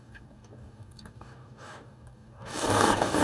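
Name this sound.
noodle slurping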